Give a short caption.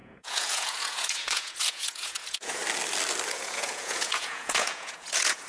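Skateboard wheels rolling on asphalt, broken by sharp clacks of the board against the road.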